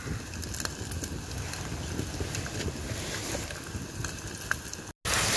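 Wood campfire crackling, with scattered small pops. Near the end the sound cuts out for a moment, then comes back as the louder sizzle of burger patties cooking on a grill over the flames.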